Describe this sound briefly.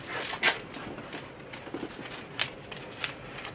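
Handling noise.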